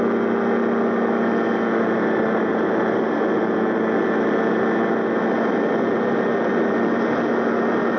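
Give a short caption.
Gyrocopter engine running steadily at cruise power in flight, an even drone that holds one pitch throughout.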